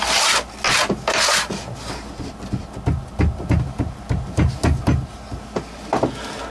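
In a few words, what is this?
hammering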